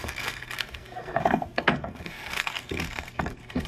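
Cast-iron Victoria tortilla press being worked over a dough ball: parchment paper rustling and crinkling under the hands, with irregular clunks and clicks of the metal lid and lever.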